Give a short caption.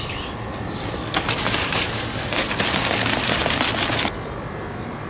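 Small birds chirping, short high calls heard a few times over steady outdoor background noise.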